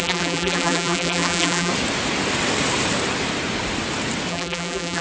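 Steady, even hiss with no distinct calls, growls or impacts standing out.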